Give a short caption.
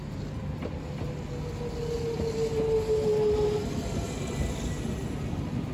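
Hiroden Green Liner 3950-series articulated tram rolling past at low speed, with a steady low rumble from its running gear.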